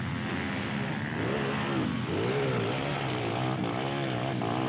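Dirt bike engines: one running steadily while another revs up and down repeatedly, starting about a second in.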